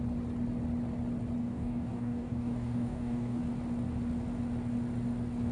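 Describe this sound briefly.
Outdoor condensing unit running steadily: compressor hum with a strong steady pitch over the rush of the condenser fan. The unit is in cooling mode with a charging jacket over the top restricting outdoor airflow to hold up head pressure in cold weather.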